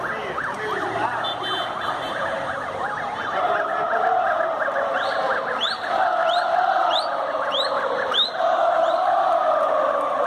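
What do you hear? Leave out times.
A large crowd of football fans chanting together in long, wavering phrases.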